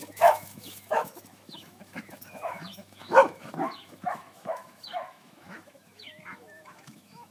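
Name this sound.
bird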